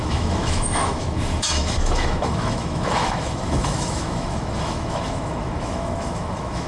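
A loaded touring bicycle being wheeled out of an elevator, with handling knocks and clicks, the loudest a sharp knock a little under one and a half seconds in, over a steady low rumble.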